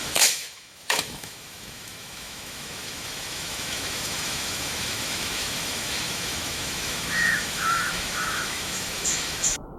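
Air rifle shot: one loud sharp crack about half a second in, then a second, fainter crack under a second later, followed by a steady soft hiss.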